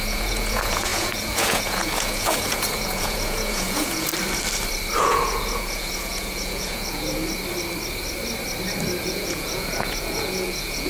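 Crickets chirping in the night: a faint steady high trill with an evenly pulsed chirp over it. A few faint clicks and knocks come through now and then.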